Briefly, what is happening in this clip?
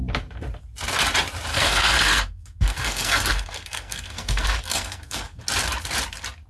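Clear plastic parts bags crinkling and rustling as model kit pieces are handled and unwrapped, in irregular bursts with short pauses.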